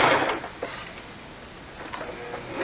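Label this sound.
sewing machine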